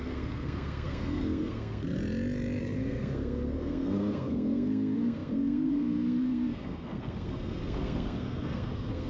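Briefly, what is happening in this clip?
KTM EXC enduro motorcycle's single-cylinder four-stroke engine revving up and down while riding.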